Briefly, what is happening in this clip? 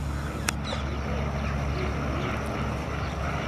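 Steady low mechanical hum.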